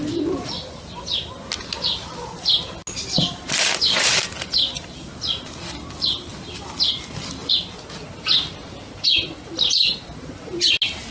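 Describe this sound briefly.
Birdsong.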